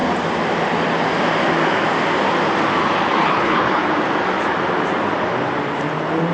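City road traffic: a steady rushing noise of passing vehicles that swells about halfway through as one goes by, then eases near the end.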